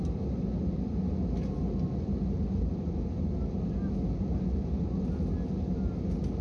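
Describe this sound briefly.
Jet airliner taxiing, heard from inside the passenger cabin: a steady low engine and cabin rumble that holds even throughout.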